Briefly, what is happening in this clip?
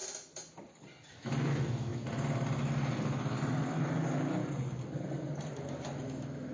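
Scattered knocks, clicks and rattles of hands working the copper pipes and wiring behind a split AC indoor unit.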